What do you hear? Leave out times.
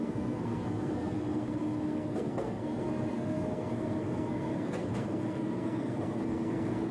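Meitetsu 1200 series electric train running at speed. The wheels rumble on the rails with a few scattered rail clicks, and a drive whine rises slowly in pitch as the train picks up speed.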